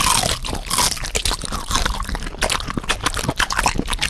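Close-miked eating sounds: a rapid, dense run of crisp crunching and chewing.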